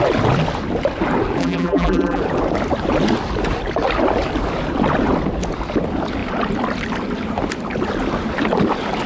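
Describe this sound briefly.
Water splashing and sloshing around a small boat on a river.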